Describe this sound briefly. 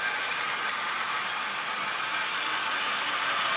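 Model railway trains running on a layout.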